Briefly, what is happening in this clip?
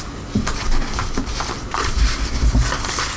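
Baseball trading cards being handled and flipped through a stack: faint, scattered soft slides and taps.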